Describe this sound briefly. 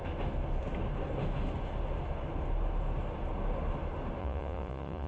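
Passenger train running at speed, heard from inside the carriage: a steady low rumble of wheels on rails.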